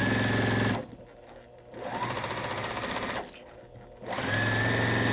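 Electric sewing machine stitching a border onto a quilt top in three short runs, stopping twice in between; each restart begins with a rising whine that settles into a steady hum.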